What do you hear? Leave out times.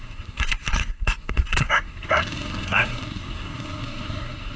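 An ATV engine runs as the quad is ridden over snow.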